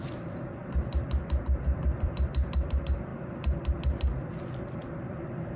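Quick, light tapping, about six taps a second, then a short second run of about four: a wooden skewer holding a chocolate-dipped Oreo cheese ball knocked against the rim of a glass measuring cup to shake off the excess melted chocolate.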